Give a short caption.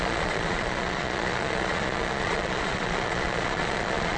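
Dynam Hawk Sky RC plane's electric motor and propeller running steadily in flight, picked up on board with heavy wind rush.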